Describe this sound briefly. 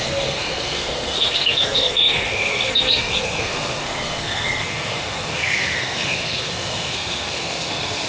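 Forest ambience with birds calling over a steady hiss.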